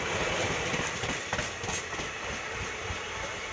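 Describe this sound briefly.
Indian Railways WAP7 electric locomotive and its passenger coaches running past close by at speed: a steady rush with rapid wheel clatter over the rail joints.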